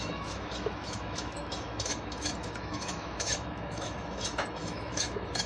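A spoon stirring sabudana and bottle gourd in a pot of cooking milk, knocking and scraping against the pot in irregular clicks. Beneath it runs the steady rumble of the lit gas burner.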